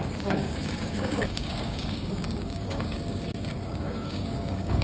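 Shrimp heads sizzling on a hot teppanyaki griddle, a steady hiss, with a few sharp clicks and scrapes of a steel spatula pressing them against the plate.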